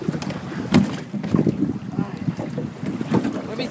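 Wind buffeting the microphone with an uneven low rumble, and one sharp knock about a second in, with a few fainter knocks after it.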